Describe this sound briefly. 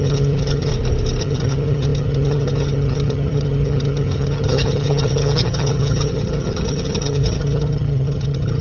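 Polaris RZR RS1 side-by-side's engine running under way.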